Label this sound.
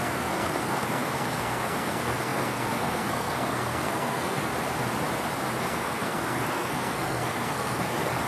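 rain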